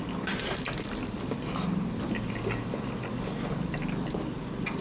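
Chewing and small wet mouth sounds of people eating spicy instant noodles and fried chicken, with a few faint clicks.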